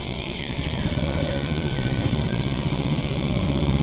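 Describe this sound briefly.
Outdoor field ambience: a steady low rumble with faint, thin bird whistles in the background.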